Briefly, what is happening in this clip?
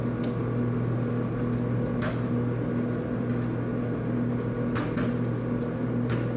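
Samsung microwave oven running with a steady hum while cooking popcorn.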